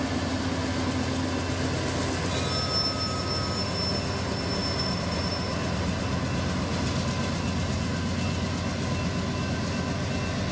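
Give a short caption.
Diesel locomotives of a passing train running at a steady, even rumble.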